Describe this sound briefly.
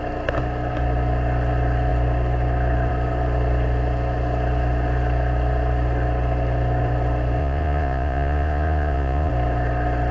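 Boat's outboard motor running steadily at cruising speed.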